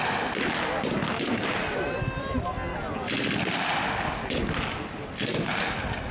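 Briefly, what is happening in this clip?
Small-arms fire in bursts of automatic fire and single shots.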